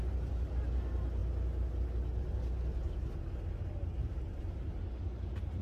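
Fishing boat's engine running steadily, a deep low hum heard on deck; the sound drops out for an instant near the end.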